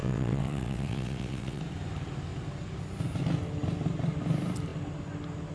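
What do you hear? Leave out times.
Dirt bike engine revving as it accelerates.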